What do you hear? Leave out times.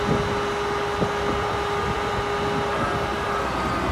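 New Holland T8 tractor's diesel engine running steadily.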